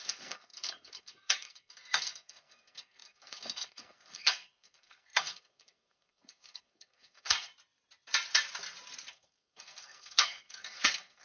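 MOR 16-rung articulated aluminium multi-purpose ladder being folded and repositioned by hand: its aluminium rails and hinge joints clank and click, an irregular run of sharp metallic knocks with short stretches of rattling and scraping between them.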